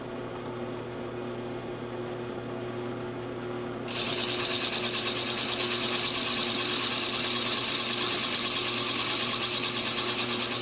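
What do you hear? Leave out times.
Drill press and motorized turntable running.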